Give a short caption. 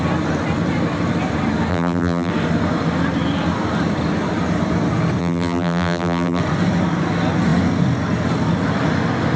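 Ford pickup truck's engine running steadily at high revs under heavy load as it drags a weight-transfer pulling sled.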